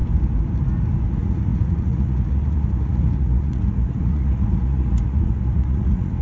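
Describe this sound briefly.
Steady low cabin rumble of a Boeing 737-800 from a seat over the wing on final approach, engine and airflow noise.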